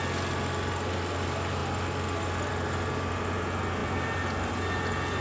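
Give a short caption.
Kubota ER470 combine harvester running steadily under load while cutting rice, a loud, even diesel drone with a strong low hum and no change in speed.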